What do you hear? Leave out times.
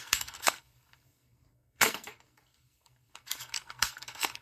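Spring-powered toy airsoft guns firing plastic ball pellets.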